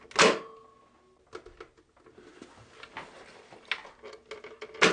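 Plastic outer case of a Synology DS920+ NAS snapping loose with a sharp click about half a second in, followed by faint scraping and small ticks as it is pushed, and another sharp knock near the end.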